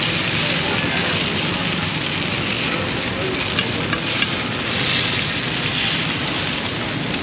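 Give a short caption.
Num kruok (Khmer coconut rice cakes) sizzling in round dimpled molds over a fire, under a steady din of street traffic and voices.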